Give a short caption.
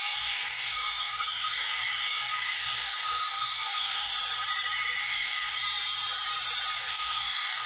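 Steam wand of a Galanz 2-in-1 pump espresso machine frothing milk: a steady, loud hiss laced with high-pitched whistling tones as steam is injected into the milk, over a low hum.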